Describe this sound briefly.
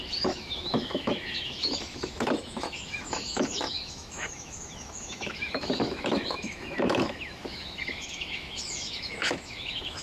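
Clicks and knocks of plastic parts as a cordless lawn mower's handle and grass catcher are handled and fitted, with birds chirping throughout.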